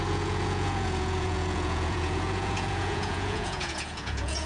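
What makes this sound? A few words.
tractor engine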